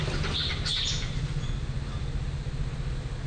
旭海路62號, Pingtung County - Bird and Traffic sound
In front of the small temple, birds sound, Traffic sound
Pingtung County, Taiwan, 2 April, 12:16